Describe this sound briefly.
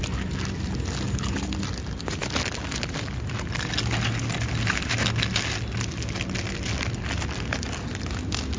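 Plastic biscuit packet crinkling and crackling as it is handled and the biscuits are shaken out, a dense run of irregular crackles.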